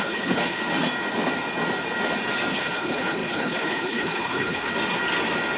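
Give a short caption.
Union Pacific merchandise freight train of boxcars rolling past: a steady clatter and rumble of car wheels on the rails, with steady high ringing tones held over it throughout.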